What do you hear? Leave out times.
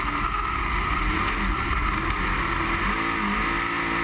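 Dirt-track race car's engine at racing speed, heard from inside the cockpit along with the wind and rumble of the car.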